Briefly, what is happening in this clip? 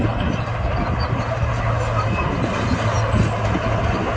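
Heavy earthmoving machinery running.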